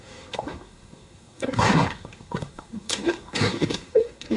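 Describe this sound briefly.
A cat drinking and pawing at the water of a plastic pet water dispenser.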